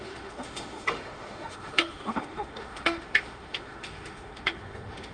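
Domestic hens clucking in short, irregular notes, with sharp clicks scattered among them.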